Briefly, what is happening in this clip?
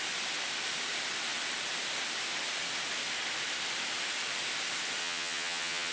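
Steady, even hiss of high-speed bobbin-winding machines running, filling spools with cotton string for visco fuse spinning.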